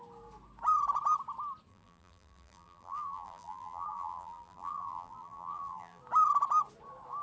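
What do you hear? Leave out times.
Zebra dove (perkutut) singing: a steady run of quick, staccato coos.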